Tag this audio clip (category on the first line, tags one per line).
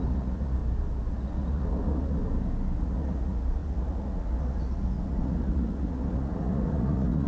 Soundscapes > Nature
data-to-sound
natural-soundscape
phenological-recording
soundscape